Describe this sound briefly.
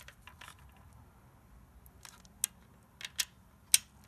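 Click-type inch-pound torque wrench tightening camshaft bearing-cap bolts.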